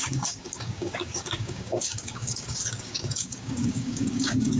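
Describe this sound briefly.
Close-miked mukbang eating: wet chewing and lip smacking on saucy meat, with quick clicky mouth sounds throughout, sips of broth from a spoon and a spoon clinking on the dishes.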